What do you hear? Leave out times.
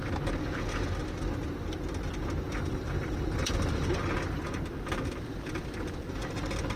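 A small car's engine and tyres heard from inside the cabin, creeping slowly along a rough country lane: a steady low rumble with scattered small ticks and rattles.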